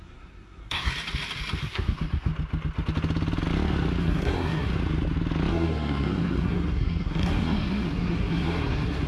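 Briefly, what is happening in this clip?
Bajaj Pulsar NS200's single-cylinder engine running through its shortened underbelly exhaust, with the restriction inside it ground out.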